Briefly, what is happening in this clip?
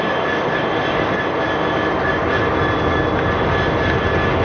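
Freight locomotives running in the yard.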